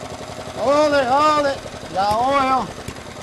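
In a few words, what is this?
small engine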